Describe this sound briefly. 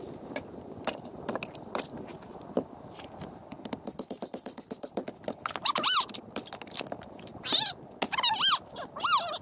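Hatchet knocks on firewood at a chopping block over a crackling campfire.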